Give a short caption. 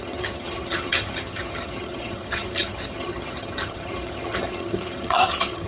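Kitchen knife stripping collard green leaves off their stalks over a wooden cutting board: faint scattered ticks and rustles of blade and leaf.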